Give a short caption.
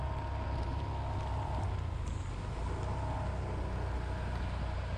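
Heavy rain and tyre spray on a wet road, heard from a camera riding through a downpour: a steady low rumble of wind on the microphone under an even hiss of rain and water.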